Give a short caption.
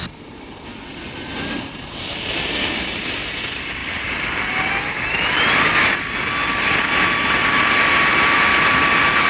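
Twin Turbo-Union RB199 turbofan engines of the Panavia Tornado prototype running on the ground.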